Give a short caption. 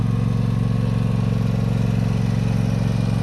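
Gasoline engine of a 2011 Country Clipper JaZee Pro zero-turn mower running steadily.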